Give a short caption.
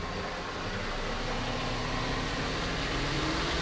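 Twin MerCruiser 5.0 V8 inboard boat engines running in the open engine compartment.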